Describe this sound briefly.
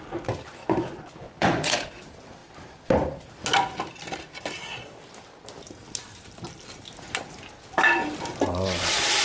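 Butter sizzling in a pot hung over an open wood fire, with scattered clicks and knocks from the fire and the pot.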